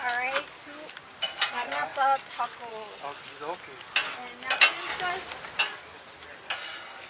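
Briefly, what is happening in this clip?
Close handling of a plate of tacos while eating: scattered sharp clicks and scrapes of plate and cutlery near the microphone, over faint background voices.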